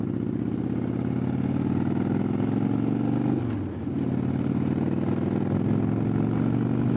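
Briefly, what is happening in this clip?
V-twin cruiser motorcycle engine under way, recorded from a camera mounted on the bike. The engine note climbs as it accelerates.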